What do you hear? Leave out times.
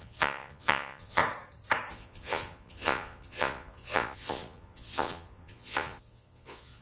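Chef's knife chopping vegetables on a wooden cutting board.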